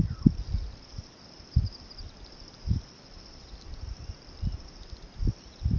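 Insects chirring steadily in the bush, a high, even trill with a faster pulse of about four beats a second over it. Brief low rumbles come and go beneath, the loudest right at the start and again near the end.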